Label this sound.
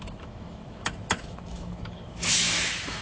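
ratchet wrench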